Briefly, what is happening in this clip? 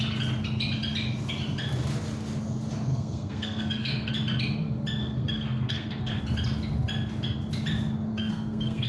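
Nestling birds making rapid, high squeaky calls in short runs, over a steady low hum.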